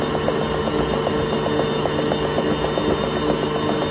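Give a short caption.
Electric stand mixer's motor running steadily as its beater churns thick cheesecake batter in a stainless steel bowl, with a rapid, even ticking throughout.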